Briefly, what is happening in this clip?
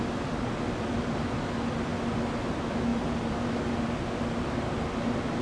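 Steady hum and rush of jet engines running at an airport, an even noise with a constant low tone.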